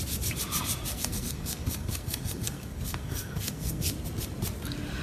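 A nearly dry paintbrush scrubbed quickly back and forth over a wooden block, dry-brushing paint on: faint, even scratchy strokes at about five or six a second, stopping shortly before the end.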